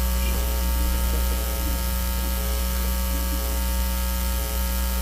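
Steady, quiet electrical mains hum with several thin steady tones above it.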